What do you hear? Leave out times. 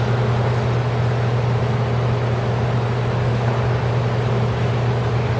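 Steady low hum with a hiss of noise over it: the background drone of a large indoor hall, with a few faint ticks.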